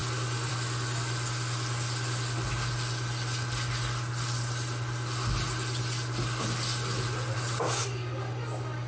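Pot of pork stew simmering under a glass lid: a steady hiss over a low hum, with two soft knocks about five and a half and seven and a half seconds in. The hiss cuts off suddenly about eight seconds in, leaving the hum.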